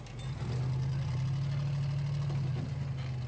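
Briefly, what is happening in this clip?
Rock-crawler buggy's engine running under load as it climbs over boulders, the throttle opening and easing off several times.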